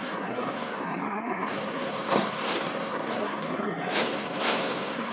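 Plastic packaging rustling and crinkling as a wrapped pack of diaper pants is handled and pulled from a bag, loudest in short bursts about two and four seconds in, over a steady background hiss.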